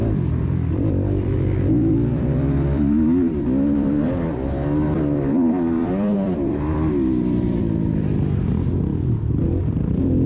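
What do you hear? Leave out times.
Kawasaki KX250F four-stroke single-cylinder motocross engine, heard from on the bike, revving hard and dropping back over and over as the rider accelerates, shifts and brakes around the track.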